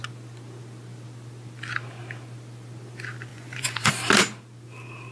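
Fingers handling a hot-glued fidget spinner made of skateboard bearings: a few faint clicks and small rustles, then a short loud scrape-and-knock of two quick strokes about three and a half seconds in.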